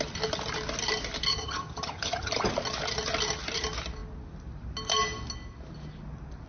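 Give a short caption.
Wire whisk beating a milk, sugar and yeast mixture in a glass bowl.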